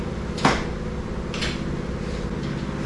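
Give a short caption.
Clanks and clicks of tools and metal parts being handled while a tire changer is assembled.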